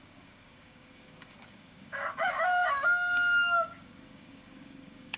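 A rooster crowing once, starting about two seconds in: a few broken notes running into one long held note, about a second and a half in all. A couple of faint ticks near the end.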